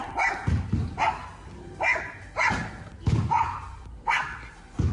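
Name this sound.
dog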